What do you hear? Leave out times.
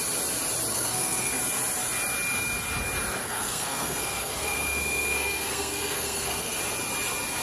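High-velocity dog grooming blower running steadily, a loud rushing hiss of air from its hose nozzle as it blows out a Siberian husky's shedding undercoat.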